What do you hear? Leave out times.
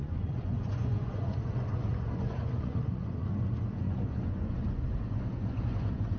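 Vaporetto water bus engine running steadily with a low, even rumble, heard from on board.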